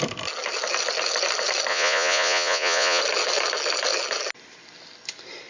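Hand-cranked Daisy butter churn turning: its metal gears and paddle make a fast, steady rattle of clicks while heavy cream splashes inside the glass jar. It stops suddenly about four and a half seconds in.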